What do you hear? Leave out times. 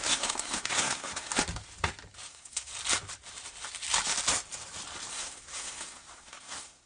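Plastic zip bags crinkling and rustling as gloved hands handle and sort through them, in irregular spells broken by short pauses.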